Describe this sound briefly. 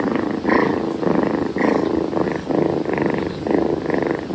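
A grey tabby kitten purring steadily while being stroked, content and relaxed.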